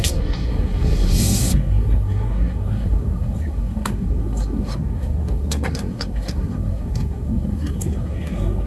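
Low steady rumble inside a car's cabin, with a hiss that stops about one and a half seconds in; after that, faint scattered clicks.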